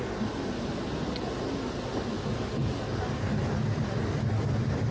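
Steady low rumble with faint, indistinct voices murmuring underneath, the talk of a gathered audience in a large tent.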